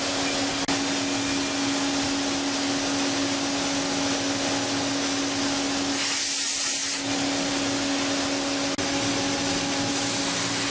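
CNC machining centre cutting a mold core with a 1 mm ball end mill: a steady hiss with a constant hum-like tone from the spindle and cut. There is a sharp click about half a second in and a brief change in the sound about six and a half seconds in.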